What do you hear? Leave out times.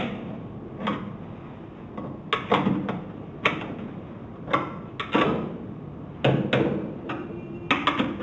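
Irregular metallic clicks and clinks, some in quick clusters, as nuts are fitted and tightened by hand and spanner on the tie rods of a stainless-steel GEA Hilge CONTRA Bloc pump casing.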